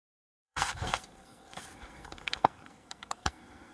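Dead silence for under a second at an edit, then faint open-air background with a string of sharp clicks and taps.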